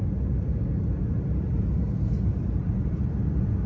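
Aircraft cabin noise heard from a passenger window seat in flight: a steady, even low rumble of engines and airflow.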